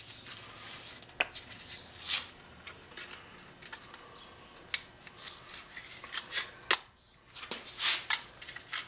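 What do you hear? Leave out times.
Stiff slot-insulation paper being pushed into the slots of a stripped electric motor stator: irregular short papery scrapes and rubs as each sheet drags through the steel slot.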